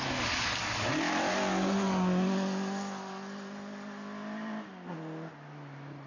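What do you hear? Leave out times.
Rally car engines revving hard through a snowy corner, their pitch swooping up and down with the throttle. Two brief cuts to silence split the sound into three passages, one car after another.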